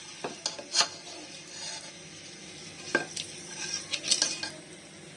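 Slotted spatula scraping and clinking against a pressure cooker pot as boiled eggs are scooped out of hot masala oil, with a few scattered knocks and a quick cluster of clinks about four seconds in. The oil sizzles faintly on a low flame underneath.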